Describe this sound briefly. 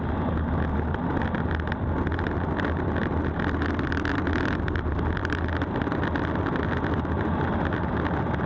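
Street luge's urethane wheels rolling fast on asphalt, a steady roar mixed with wind rushing over the camera's microphone.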